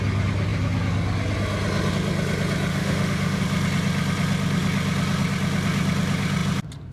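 Pickup truck engine idling steadily on its cold-engine high idle, heard close to the tailpipe; the engine has not yet warmed up. The sound cuts off abruptly about six and a half seconds in.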